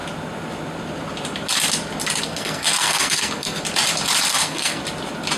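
Foil-lined protein bar wrapper crinkling in a series of bursts as it is peeled back from the bar, lasting about three seconds from near two seconds in.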